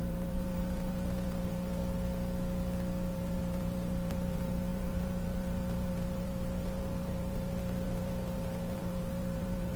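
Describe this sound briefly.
Steady electrical mains hum with light hiss: the empty sound of a blank stretch of the recording at a break in the broadcast.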